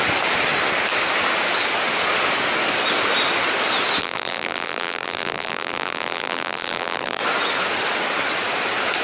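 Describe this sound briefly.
Fast-flowing river rushing through a rock channel: a steady hiss of water.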